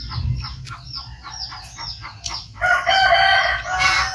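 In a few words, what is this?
rooster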